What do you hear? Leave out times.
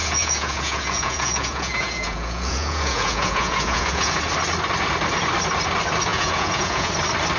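Crawler bulldozer's diesel engine running steadily under load, with a dense metallic clatter from the tracks as it pushes soil.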